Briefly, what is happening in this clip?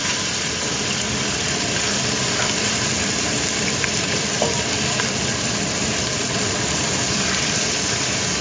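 Sliced beef sizzling steadily in hot olive oil, stirred with a wooden spatula that scrapes and ticks lightly now and then.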